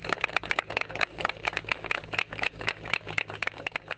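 A group of people clapping, many uneven claps, over a steady low drone.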